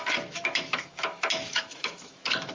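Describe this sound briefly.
Metal clicking, knocking and scraping as a VAZ-2109's front brake caliper is levered with a tool and worked off the brake disc and pads.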